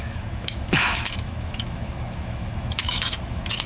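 Plastic Lego pieces being handled, scraping and rattling in a few short bursts about a second in and again near the end, over a steady low hum.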